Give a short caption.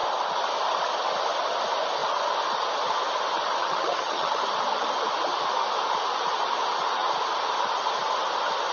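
Steady, even whooshing noise of a womb-sound track made to soothe crying and colicky babies, with no heartbeat beats in it.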